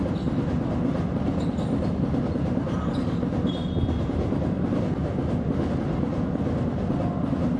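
Steady, dense hall noise of a basketball game in play, with a short high squeak about three and a half seconds in.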